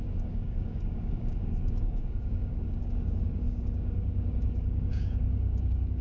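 Steady low rumble of engine and road noise heard from inside a moving vehicle at highway speed, with a brief hiss about five seconds in.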